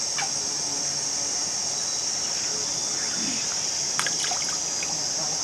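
Steady, high-pitched chorus of rainforest insects buzzing without a break, with a few faint clicks about four seconds in.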